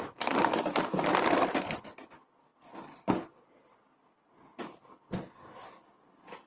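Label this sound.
plastic bag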